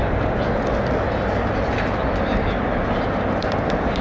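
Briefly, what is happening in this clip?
Steady outdoor background noise with a low rumble, distant voices and faint scattered light ticks.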